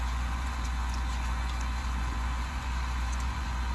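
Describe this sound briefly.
Fire engine idling steadily at a fire scene, a constant deep engine hum with an even hiss over it.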